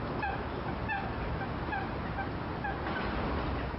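Short, repeated bird calls, about two a second, each a brief pitched note over a steady outdoor background hiss.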